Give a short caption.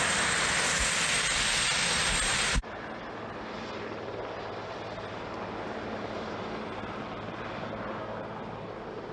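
Helicopter turbine engines and rotor.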